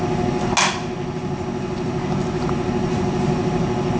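Steady low electrical or mechanical hum with a faint constant tone, the room's background noise, with one brief hiss about a second in.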